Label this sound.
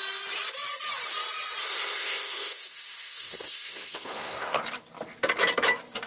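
angle grinder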